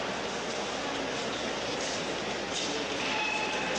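Steady, loud din of many indistinct voices and footsteps echoing through the stone interior of a large Gothic cathedral, with no single sound standing out.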